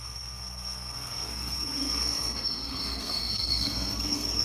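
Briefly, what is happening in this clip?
Two coupled Alstom Coradia LINT diesel multiple units passing on a curve, their wheels squealing in a steady high whine over the low rumble of the running gear and engines.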